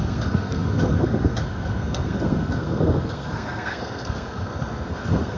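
Street traffic below: a steady rumble of cars and scooters passing through the intersection, easing slightly near the end.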